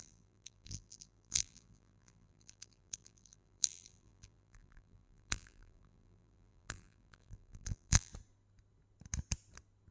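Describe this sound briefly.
GAN 14 MagLev Pro speed cube: scattered sharp plastic clicks as the pieces are handled and adjusted with a small metal key.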